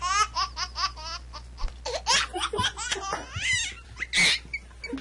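A person laughing hard: rapid high-pitched bursts of laughter, then slower, breathier peals.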